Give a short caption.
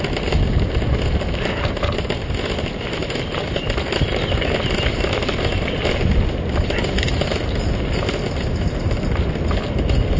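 Wheels rolling fast over a gravel and paved path: a continuous rumble with irregular jolts and rattles over bumps.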